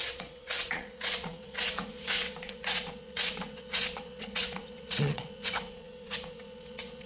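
Kitchen knife slicing a raw green plantain held in the hand, each cut a short crisp stroke at about two to three a second, the pieces dropping into a clay pot; the cutting stops shortly before the end.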